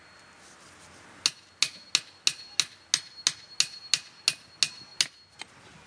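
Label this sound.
hammer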